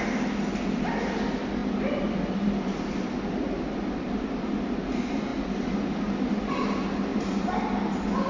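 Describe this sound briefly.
Steady hum and hiss of an indoor pool room.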